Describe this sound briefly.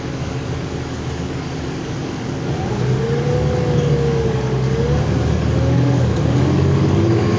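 A 2007 New Flyer D40LF transit bus's 8.9-litre Cummins ISL diesel heard from on board.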